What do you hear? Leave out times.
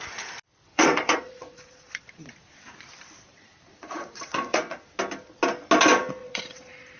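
Angle grinder starting up and running with a steady whine, grinding on a steel gate frame in a series of short, louder passes.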